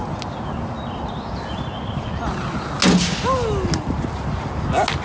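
A single sharp smack of a plastic wiffle ball, the loudest sound, about three seconds in. A short falling voice follows it at once. Two quick sharp clicks come near the end.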